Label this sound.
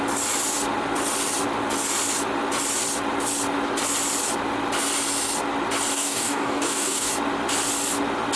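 airbrush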